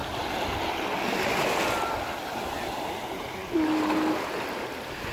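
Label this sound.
waves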